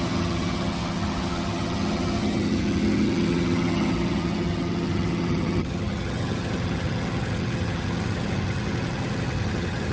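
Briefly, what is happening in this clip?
The 1989 Mazda 323's four-cylinder engine idling steadily.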